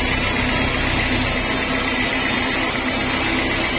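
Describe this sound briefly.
Sawmill bandsaw running steadily as its blade cuts lengthwise through a large log.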